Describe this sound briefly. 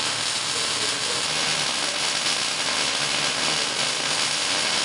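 MIG welder arc crackling steadily as a long bead is laid to join a steel rock ring to a steel wheel.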